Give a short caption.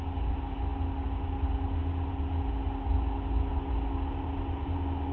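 Steady low rumble with a faint steady hum over it: the constant background noise of a nest-box camera's microphone, with no distinct sounds from the feeding owl.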